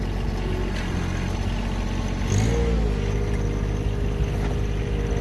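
John Deere 1023E compact tractor's three-cylinder diesel engine running steadily. About two and a half seconds in its speed rises and then holds at the higher pitch.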